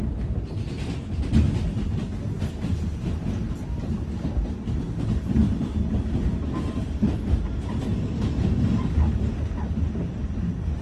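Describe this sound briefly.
Ride noise inside a moving R46 subway car: a steady low rumble of the train running.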